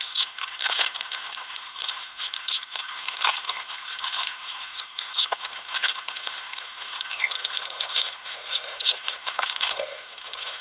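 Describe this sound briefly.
Paper sheets being torn out of a spiral-bound notebook and their side strips ripped off: irregular crisp tearing, crackling and rustling of paper.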